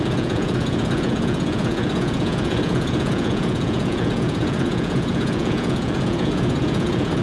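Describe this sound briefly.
ALCO S4 and S7 switcher locomotives idling, their turbocharged six-cylinder 539 diesels giving a steady, loud rumble.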